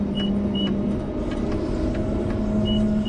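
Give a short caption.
Cat 930M wheel loader's diesel engine running under load while it pushes snow with a Metal Pless pusher, its pitch wavering.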